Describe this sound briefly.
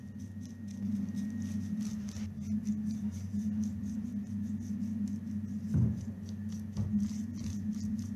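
Paintbrush dabbing acrylic paint onto a carved picture frame.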